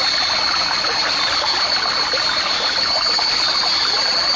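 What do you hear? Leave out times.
Small rocky forest stream trickling and babbling, with a chorus of higurashi (evening cicadas) calling in a steady high-pitched tone above the water.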